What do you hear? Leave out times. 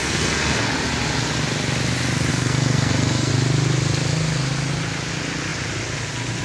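Cars and motorcycles passing through a rain-soaked intersection.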